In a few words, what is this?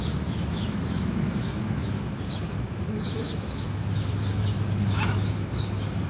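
animal chorus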